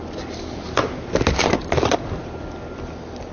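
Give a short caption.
Handling clatter of plastic and paper containers on a plastic tray.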